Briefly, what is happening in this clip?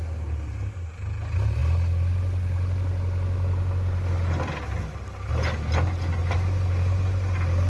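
Diesel engine of a JCB backhoe loader running steadily under load as its front bucket pushes and levels soil, the note dipping briefly a few times.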